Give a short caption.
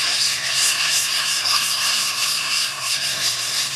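Steel blade of a Japanese nata being stroked back and forth on a whetstone to sharpen it: a steady gritty scraping of steel on stone.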